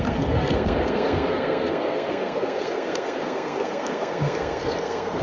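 Shallow creek water running steadily, with a few low knocks in the first second or so.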